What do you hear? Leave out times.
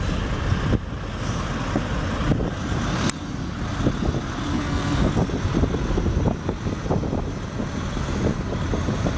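Freightliner Columbia semi truck's Detroit Diesel Series 60 14.0L inline-six turbo diesel running steadily.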